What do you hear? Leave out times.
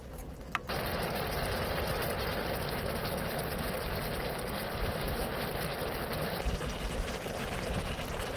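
Fish fillets and vegetables sizzling in sauce on a hot griddle, stirred with a wooden spatula.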